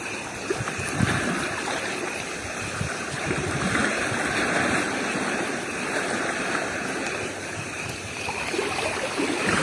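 Shallow sea water lapping and sloshing in small waves, a steady wash of water noise.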